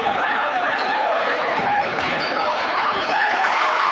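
Basketball game in a school gym: many spectators and players talking and calling out over one another, with a basketball bouncing on the hardwood floor.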